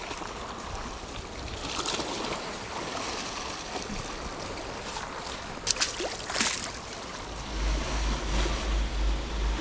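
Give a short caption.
Sea washing against the rocks.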